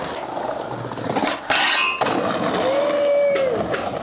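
Skateboard wheels rolling and clattering on concrete, with several sharp knocks of the board, one loud hit about two seconds in, after a skater's fall on a handrail. Near the end a short held, whistle-like tone sounds for under a second.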